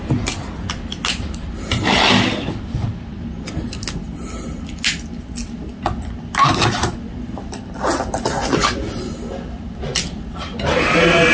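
Scattered soft rustles and sharp clicks of hands handling a spiral-bound colouring book and pen on a wooden table, with a cloth sleeve brushing close by. The sharpest click comes about five seconds in.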